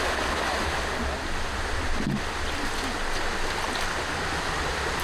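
Shallow river running over rocks: a steady rush of flowing water, with a brief low sound about two seconds in.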